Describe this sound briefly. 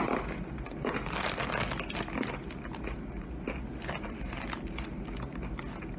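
Hard sesame brittle bar being bitten and chewed.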